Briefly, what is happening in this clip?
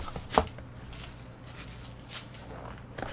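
Trading-card packaging being opened.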